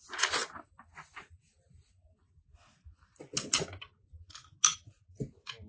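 Plastic wrapping and paper being handled, rustling and crinkling in short spells with a quiet stretch in the middle.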